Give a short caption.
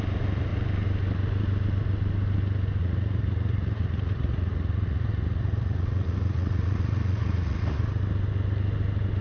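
Honda Rebel 500's parallel-twin engine running steadily at a low, even pitch.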